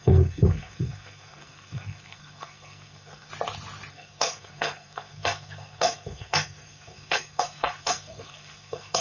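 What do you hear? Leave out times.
Spoon scraping and clinking against a nonstick wok while stirring red curry paste frying in oil and coconut cream, over a faint sizzle.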